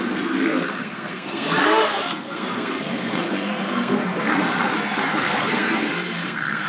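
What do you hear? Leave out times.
Motocross bikes racing on a dirt track, engines revving.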